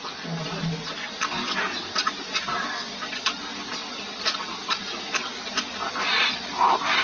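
Close-up chewing of crispy fried pork and green peppers: irregular sharp crunches over soft wet mouth noises.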